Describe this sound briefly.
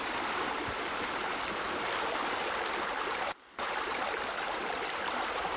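Running, splashing water as from a pool waterfall and spa spillover. It comes in sections that cut abruptly from one level to another.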